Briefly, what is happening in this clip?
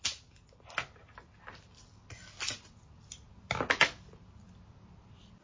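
A roll of clear adhesive tape being handled and pulled, giving short rips of tape peeling off the roll along with small clicks and taps.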